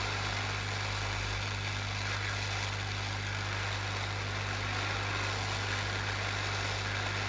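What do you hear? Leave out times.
Electric blower fan running steadily.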